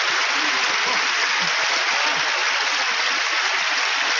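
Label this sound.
applause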